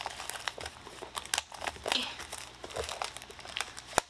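Plastic shrink-wrap on a Pokémon Elite Trainer Box crinkling and crackling in irregular sharp bursts as fingers pick and pull at it, struggling to get the wrap open.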